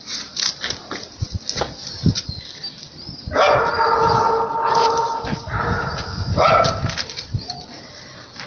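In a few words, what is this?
dog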